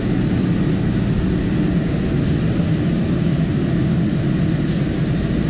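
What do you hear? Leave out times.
Ship's engine room machinery running: a loud, steady, deep rumble with no change in level.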